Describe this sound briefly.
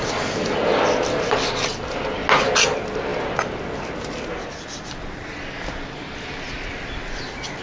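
Knife trimming fat off raw brisket on a plastic cutting board: soft scraping and slicing.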